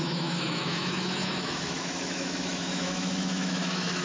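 FPV quadcopter's electric motors and propellers buzzing in flight with a steady pitch over a hiss, easing slightly about two seconds in and then picking up again.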